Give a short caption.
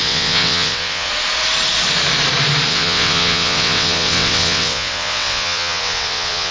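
A power tool working on metal: a steady gritty hiss over a motor whine.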